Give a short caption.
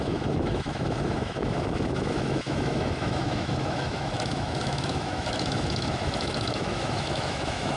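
A jon boat's 12 hp LCT engine running steadily at speed with two people aboard, growing gradually louder as the boat approaches, with wind buffeting the microphone.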